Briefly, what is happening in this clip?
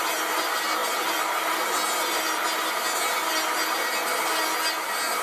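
Electric hand planer running and cutting a maple cue-shaft blank, shaving it from square towards round in long strokes with a light cut.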